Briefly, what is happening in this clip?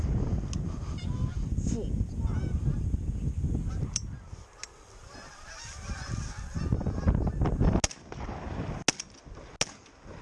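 A flock of geese honking as they fly over, over a heavy low rumble, with several sharp clicks.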